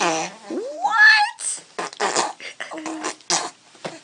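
A baby blowing raspberries: several short, sputtering lip buzzes in the second half, after a voice slides upward in pitch about a second in.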